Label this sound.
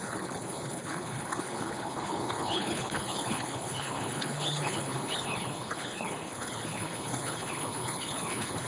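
ambience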